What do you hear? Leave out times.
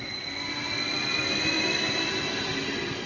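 SBB RABe 511 Stadler KISS double-deck electric multiple unit pulling away from the platform: its traction motors whine, rising in pitch as it speeds up. Wheel and rail noise builds up.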